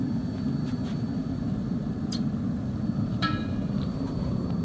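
Propane burner of a small aluminum-melting furnace running with a steady low roar. A sharp tick comes a little after two seconds, and a single ringing metallic clink about three and a half seconds in.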